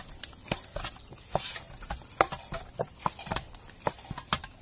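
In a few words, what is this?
rooster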